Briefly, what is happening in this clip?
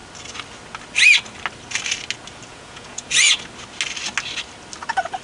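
Small metal screws clinking and rattling as they are handled and set down on a plywood sheet.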